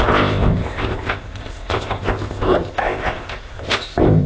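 Hood pins being unclipped and a car hood lifted open: a string of sharp metallic clicks and clunks, with a louder clunk about four seconds in.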